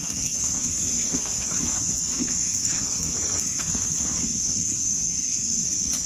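Steady high-pitched drone of an insect chorus, over a low, even rustling with scattered faint clicks.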